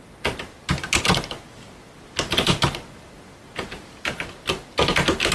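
Typing on a computer keyboard: several short runs of keystrokes with brief pauses between them.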